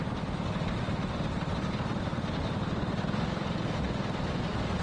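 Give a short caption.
Go-kart engine running at steady speed, heard on board the kart: a loud, constant drone that does not rise or fall.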